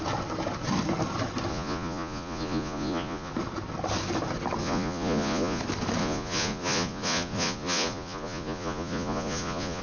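Guinea pig rustling in dry hay: a run of short, crackly rustles about halfway through and one more near the end, over a steady faint hiss.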